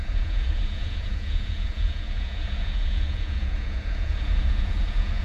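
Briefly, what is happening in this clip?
Longboard wheels rolling fast on asphalt during a downhill run, under heavy wind buffeting on the microphone of a pole-held camera. The sound is a steady rushing rumble with small swells.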